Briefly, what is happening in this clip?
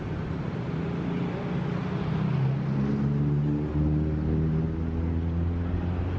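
Twin-turboprop aircraft flying past and away overhead: a loud propeller and engine drone over a steady rush of noise, its tones sliding down in pitch as it passes.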